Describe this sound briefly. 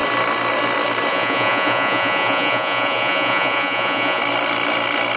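Matco ACRM134 refrigerant recovery machine (Robinair-built, 1997) running steadily with a mechanical hum and whine during its oil drain, as oil is let through the opened valve into the drain bottle.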